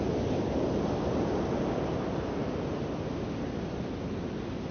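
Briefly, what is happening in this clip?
Ocean surf.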